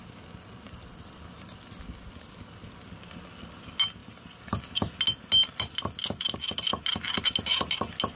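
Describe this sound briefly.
Metal pestle pounding seeds in a small aluminium mortar.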